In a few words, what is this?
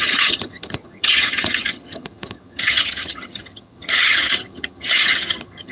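pebbles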